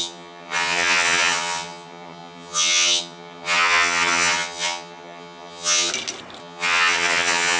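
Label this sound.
dried shellfish pouring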